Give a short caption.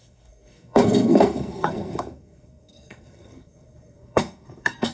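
An electric grill's fan whirs and winds down in a slowly falling tone.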